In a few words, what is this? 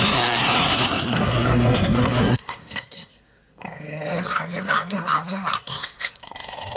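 dog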